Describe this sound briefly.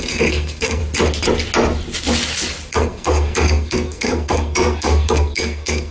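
A hand-forged steel hammer head is handled in a metal bench vise, making scattered clicks and knocks and a quick run of ticking.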